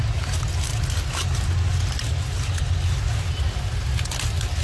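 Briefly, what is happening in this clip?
Steady low rumble of wind on the microphone, with scattered sharp crackles and clicks of dry leaves and twigs as macaques forage in the leaf litter.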